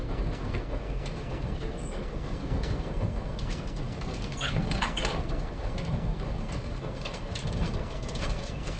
enscherange, rackesmillen, flour bag
At the roof floor of the historical mill. The sound of a construction that lifts up the flour bag from the streetz ground with a metal chain through a wooden floor door.
Enscherange, Rackesmillen, Mehlsack
Im Dachgeschoss der historischen Mühle. Die Klänge einer Konstruktion, die mittels einer Eisenkette en Mehlsack von der Straße durch eine sich öffnende und schließende Holzluke hinaufzieht.
À l’étage sous le toit dans le moulin historique. Le bruit du mécanisme qui soulève le sac de farine du niveau inférieur avec une chaine en métal à travers une trappe dans le plancher en bois.